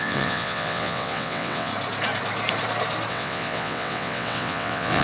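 Small 4x4 off-roader's engine running steadily at low revs as it crawls down a dirt slope, a low even hum with no revving.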